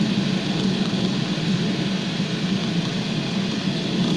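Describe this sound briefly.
Steady car engine and road noise inside a moving car, heard through the playback of a videotaped drive.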